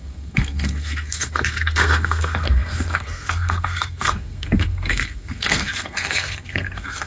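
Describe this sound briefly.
Hands handling and laying out photocards: faint rustling and crinkling, with many small clicks and taps of cards.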